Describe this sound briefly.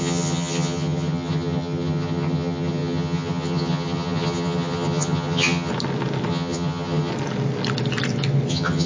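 A silicone spatula stirs milk in an enamel saucepan, making light, irregular scrapes and clicks against the pan with small liquid sounds. A steady low hum runs underneath.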